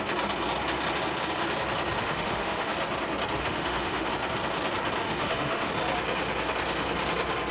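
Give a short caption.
Fishing boat's inboard engine running steadily at a constant speed, a loud unbroken drone.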